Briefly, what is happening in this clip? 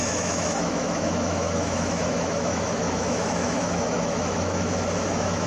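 Steady low mechanical hum with a faint, steady high-pitched whine above it; no sudden events.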